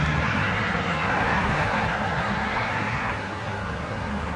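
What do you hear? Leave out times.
A vehicle passing by.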